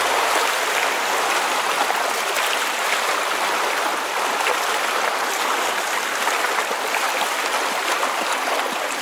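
Small waves washing onto a pebble beach: a steady rush of water over stones, with faint scattered clicks of the pebbles.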